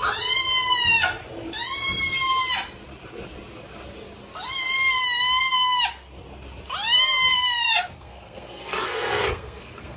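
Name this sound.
cat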